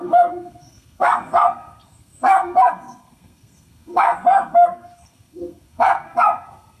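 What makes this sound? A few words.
dog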